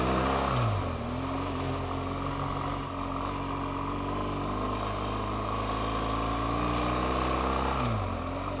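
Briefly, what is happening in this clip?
BMW R1200GS motorcycle's flat-twin boxer engine running under way.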